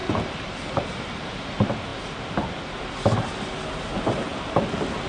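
About eight sharp knocks at irregular intervals, roughly one a second, each ringing briefly in a large indoor velodrome hall over a steady background rumble.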